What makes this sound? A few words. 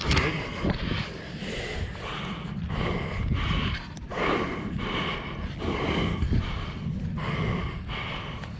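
seal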